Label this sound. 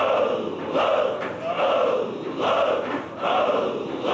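chanting crowd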